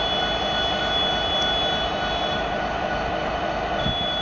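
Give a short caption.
Diesel-electric freight locomotive running with the engine idling.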